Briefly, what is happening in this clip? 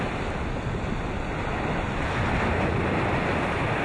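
Steady rushing noise of wind and sea, swelling and fading in slow waves.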